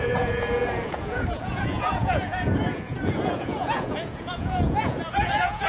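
Several voices overlapping, some drawn-out calls among them, from players and spectators shouting across an outdoor football pitch, over a low outdoor rumble.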